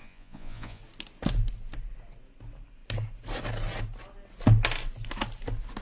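Cardboard case being handled and cut open: sharp knocks and scrapes, and a stretch of tearing about halfway through, over a steady low hum.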